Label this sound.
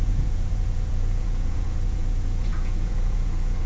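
hum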